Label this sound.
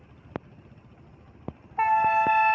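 train horn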